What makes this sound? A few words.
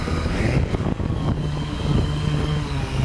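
drone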